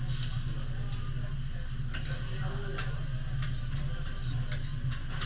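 Food sizzling on a steel teppanyaki griddle, with sharp clicks and scrapes of a metal spatula and knife against the plate every second or so, over a steady low hum.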